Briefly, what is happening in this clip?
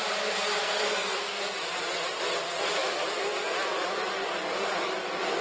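Several motocross motorcycle engines running hard and revving, their overlapping notes rising and falling as the riders work the throttle and shift.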